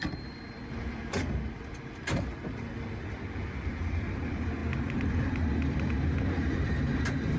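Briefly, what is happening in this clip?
San Francisco cable car running downhill on the California Street line.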